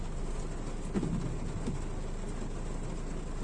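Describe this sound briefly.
Heavy rain falling on the car's roof and windscreen, heard from inside the cabin as a steady hiss over the low hum of the running engine, with a few light ticks.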